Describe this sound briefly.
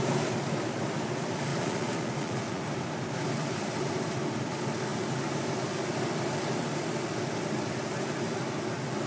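Steady rush of air streaming around a glider's cockpit in flight, an even continuous noise.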